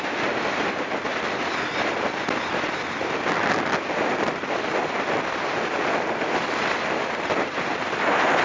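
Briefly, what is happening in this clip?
Steady wind rush over the microphone of a camera on a moving Sinnis Stealth 125 motorcycle.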